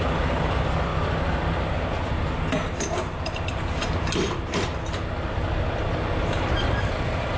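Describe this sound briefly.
A semi truck's diesel engine idling steadily.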